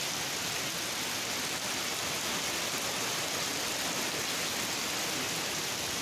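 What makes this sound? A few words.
rain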